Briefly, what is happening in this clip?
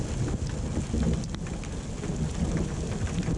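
Steady heavy rain falling.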